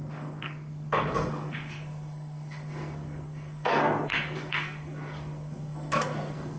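Pool shot: the cue tip strikes the cue ball, and about half a second later the cue ball hits an object ball with a sharp click, followed by fainter knocks of balls rolling into the cushions. There is a softer knock a couple of seconds before the shot, and a steady low hum runs underneath.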